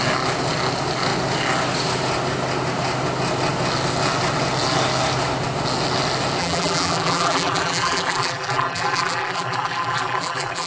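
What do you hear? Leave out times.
Wood veneer crusher running under load.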